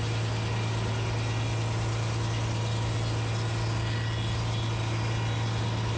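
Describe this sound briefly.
Frick sawmill's large circular saw blade cutting through an oak cant.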